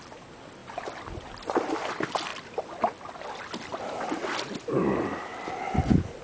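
Footsteps crunching and rustling through dry fallen leaves, uneven steps with crackling leaf litter underfoot. A short pitched sound comes in about four and a half seconds in.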